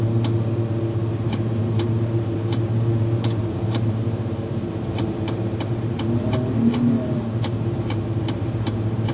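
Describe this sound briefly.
Mobile crane's diesel engine running steadily.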